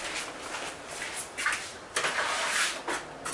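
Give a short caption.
Kitchen drawer opened and rummaged through off-camera, with scattered knocks, clinks of utensils and rustling as a measuring spoon is fetched.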